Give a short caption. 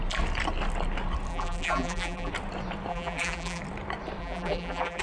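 A person chewing and biting meat and rice, with irregular wet clicks and lip smacks.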